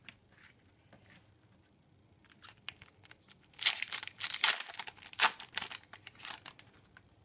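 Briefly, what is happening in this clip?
Foil wrapper of an Upper Deck hockey card pack being torn open and crinkled.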